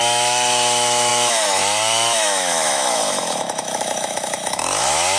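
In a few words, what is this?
chainsaw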